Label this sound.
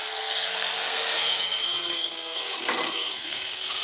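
angle grinder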